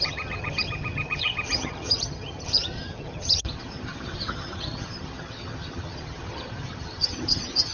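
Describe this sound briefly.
Outdoor nature ambience of songbirds: scattered short, high chirps and calls throughout.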